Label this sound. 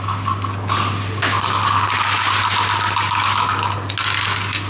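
dice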